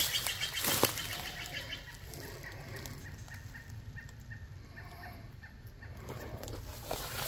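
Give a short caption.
Rustling and footsteps through brush and undergrowth.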